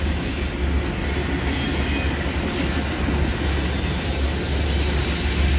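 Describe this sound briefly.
Freight train's autorack cars rolling steadily past, with a continuous rumble of steel wheels on the rails and, at times, high wheel squeal as the cars round the curve.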